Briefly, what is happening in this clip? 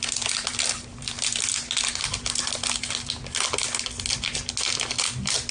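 Crinkly booster-pack wrapper being handled and torn open, a dense, irregular run of sharp crackles that goes on throughout.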